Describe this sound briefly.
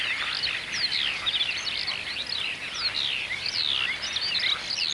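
Dawn chorus: many birds singing at once in a dense, continuous tangle of short chirps and whistles.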